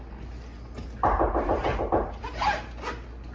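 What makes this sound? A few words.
zipper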